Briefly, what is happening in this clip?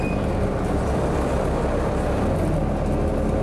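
New Flyer D40i diesel city bus heard from inside the passenger cabin: engine and drivetrain running with road rumble as the bus travels.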